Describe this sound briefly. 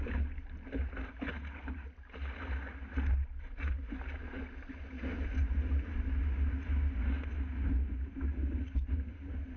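Wind buffeting a board-mounted camera's microphone in a heavy low rumble, over the rushing and splashing of breaking surf around a stand-up paddleboard riding a wave.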